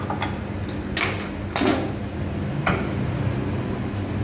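Metal tools knocking against the steel motor pulley and frame: three sharp clinks, the loudest in the middle with a short metallic ring, over a steady low hum.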